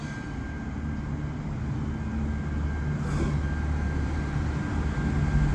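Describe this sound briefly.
V/Line VLocity diesel multiple unit approaching and drawing into the platform.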